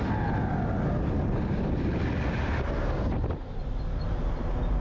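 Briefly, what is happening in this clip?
Turbocharged six-cylinder diesel of a Mercedes-Benz 1113 truck running steadily under way through a straight-through exhaust.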